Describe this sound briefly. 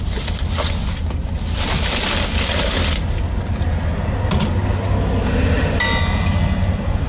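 Plastic bags and food packages rustling and clicking as they are handled, over a steady low rumble of street traffic.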